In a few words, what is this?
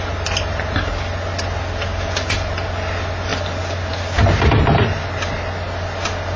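hands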